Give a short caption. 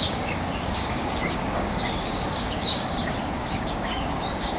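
Mallard ducklings peeping: many short, high chirps scattered throughout, over a steady outdoor background with a low rumble.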